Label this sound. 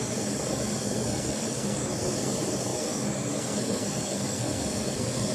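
vacuum cleaner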